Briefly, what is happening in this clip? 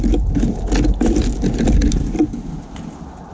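House sparrows pecking and shuffling in the seed of a wooden platform feeder right by the microphone: a dense, irregular patter of small clicks and taps from beaks and feet on sunflower seed and corn.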